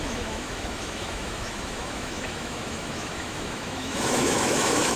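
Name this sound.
river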